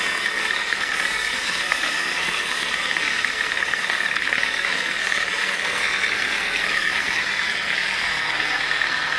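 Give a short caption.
Band sawmill cutting through a large block of teak: a steady high whine from the blade and machine over the hiss of the cut.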